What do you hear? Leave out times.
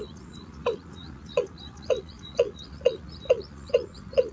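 Watercock (cúm núm) calling a long series of deep, hollow notes.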